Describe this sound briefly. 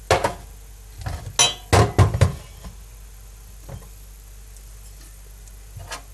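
Glass bottles and glasses clinking and knocking on a stainless-steel counter while spirits are poured into a shot glass and tipped into a tumbler, with short splashes of pouring liquid between the knocks.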